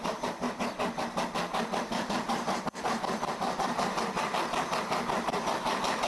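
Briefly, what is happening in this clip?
GWR King class four-cylinder 4-6-0 steam locomotive 6024 King Edward I hauling a train, with a steady, rapid rhythmic beat.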